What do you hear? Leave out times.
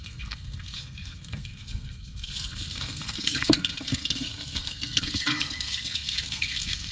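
Water trickling and dripping from a wet bamboo fish trap as it is tipped up.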